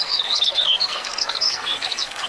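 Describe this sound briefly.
Running water of a small stream with birds calling over it.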